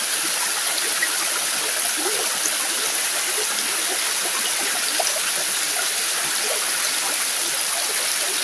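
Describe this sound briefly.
Small waterfall: thin streams of water falling over rock ledges, a steady splashing rush dotted with many small splashes and drips.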